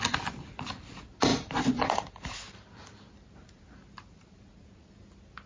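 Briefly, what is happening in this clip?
Plastic battery cover of a TV remote being fitted and snapped shut: a few clicks and knocks.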